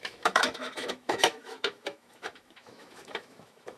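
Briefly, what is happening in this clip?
Irregular clicks, knocks and scraping from hands handling a refrigeration condenser fan mounted in a stainless steel plate and working it on the fridge's compressor sled.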